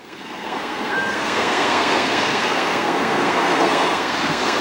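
Ocean surf washing up a flat sandy beach: a steady rushing wash of waves that fades in over the first second.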